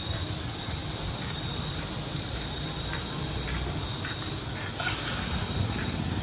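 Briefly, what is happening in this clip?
Insects buzzing steadily at one high pitch, over a continuous low rumble.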